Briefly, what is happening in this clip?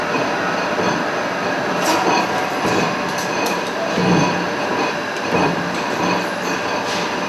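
Steady industrial din of a forge furnace and shop machinery.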